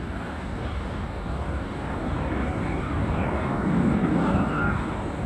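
Jet engines of a McDonnell Douglas MD-11 trijet freighter rumbling as it lands and rolls along the runway, with a faint high engine whine. The rumble swells to its loudest about three and a half to four and a half seconds in.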